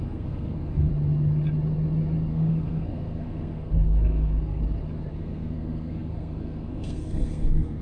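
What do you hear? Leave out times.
Car engine and road noise heard from inside the cabin while driving in city traffic: a steady low hum.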